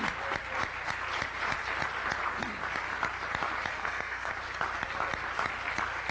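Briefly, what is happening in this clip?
Audience applauding, many hands clapping.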